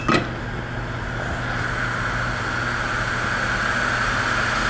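Steady airy hiss of a hot air rework station blowing at high airflow while desoldering a chip from a laptop logic board, with one sharp click about a third of a second in.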